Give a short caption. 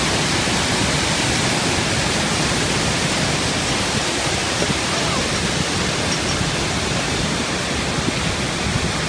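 Waterfall of the Big Sioux River in full flow, brown water pouring over rock ledges in a steady, even rush of sound.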